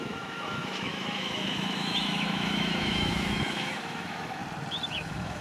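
A passing engine with a steady drone that swells to its loudest about halfway through and then fades, with a few short high bird chirps over it.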